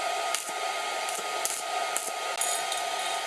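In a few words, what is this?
arc welding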